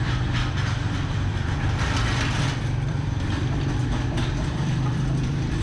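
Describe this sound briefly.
Steady low rumble of city street traffic and ambience.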